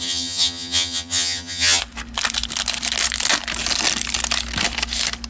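Foil wrapper of a baseball card pack being torn open and crinkled by hand, an irregular run of crackles and tearing.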